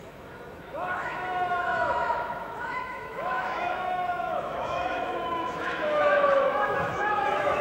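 People shouting during a judo bout: three long, drawn-out calls about two and a half seconds apart, each rising in pitch and then held, the first about half a second in.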